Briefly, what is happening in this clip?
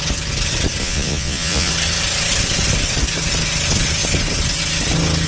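A bangka outrigger boat's engine running steadily as the boat moves across the water, over a constant hiss.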